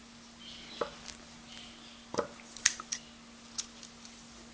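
Scissors cutting woollen yarn: a handful of faint, sharp snips and clicks of the blades spread over a few seconds, over a faint steady hum.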